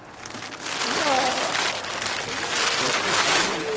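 Plastic tarpaulin rustling and crinkling as it is pulled down off a structure, building up about a second in, with faint voices in the background.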